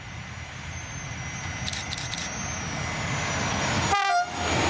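Electric locomotive hauling a passenger train on approach, its running noise growing steadily louder. A brief horn blast sounds about four seconds in.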